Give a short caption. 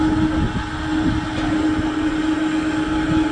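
A motor on a fishing boat running with a steady hum and a constant tone, over a noisy wash.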